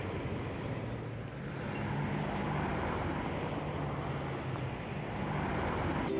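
Street traffic: a steady rumble of vehicle engines and tyres on a road. Near the end, plucked ukulele notes begin.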